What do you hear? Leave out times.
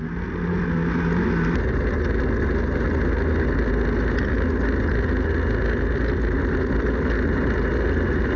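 Onboard sound of a Ford Focus midget race car's four-cylinder engine.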